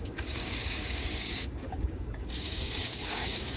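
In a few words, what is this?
spray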